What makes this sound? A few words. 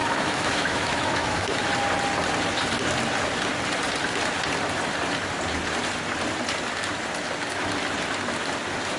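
rain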